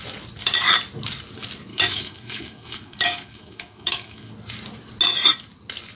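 A utensil stirring and tossing shredded white radish salad with peanuts in a glass bowl: a wet rustle, with a sharp clink of the utensil against the glass about five times, roughly once a second.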